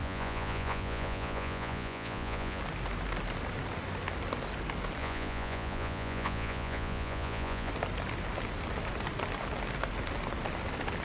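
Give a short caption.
Steady rain falling, with scattered faint drop ticks.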